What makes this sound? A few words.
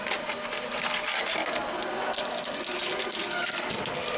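card pack wrapper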